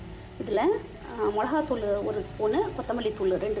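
A woman talking, starting about half a second in.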